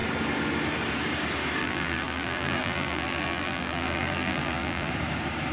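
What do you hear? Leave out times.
Kubota DC-35 combine harvester running steadily under load as it harvests rice: its diesel engine and threshing machinery make a loud, even drone.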